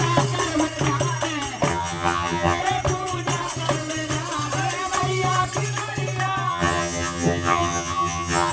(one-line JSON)
{"title": "Pachmarhi, Madhya Pradesh, Inde - Hindus singing a pray", "date": "2015-10-18 17:03:00", "description": "In the end of afternoon, a group of men sings in a very small temple.", "latitude": "22.46", "longitude": "78.41", "altitude": "1098", "timezone": "Asia/Kolkata"}